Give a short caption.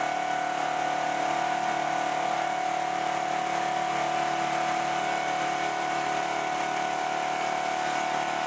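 Engine of a firewood processor running steadily at constant speed.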